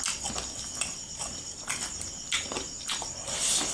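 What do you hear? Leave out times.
Close-up mukbang eating: a man chews chicken curry and rice eaten by hand, with wet chewing, lip smacks and many small sharp mouth clicks. A steady high-pitched trill runs underneath throughout.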